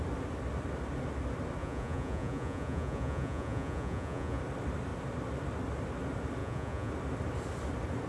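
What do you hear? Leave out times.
Truck's engine and tyres rumbling steadily inside the cab while driving on snow.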